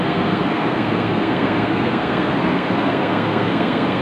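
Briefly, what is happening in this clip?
Steady background hiss with no other sound standing out.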